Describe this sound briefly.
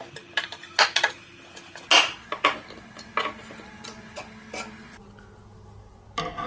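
A hand screwdriver driving a screw into an old wooden board.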